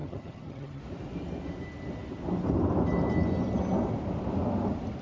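Steady rain from a cloudburst, with a rumble of thunder swelling up about two and a half seconds in and dying away about two seconds later.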